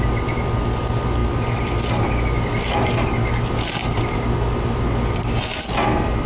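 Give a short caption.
Aluminium foil crinkling in several short rustles as a foil-wrapped rack of ribs is peeled open, over a steady low hum.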